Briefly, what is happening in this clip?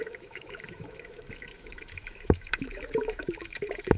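Water heard from an underwater action camera: a muffled, steady churning of water and bubbles from swimmers kicking and stroking just overhead.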